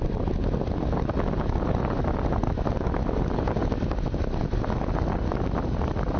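Vintage Rotron Gold Seal Muffin Fan, an AC axial cooling fan, running at full speed after spinning up: a loud, steady rush of air.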